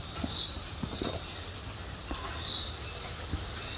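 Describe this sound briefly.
Fiery-billed aracaris calling: short high notes repeated at an even, slow pace.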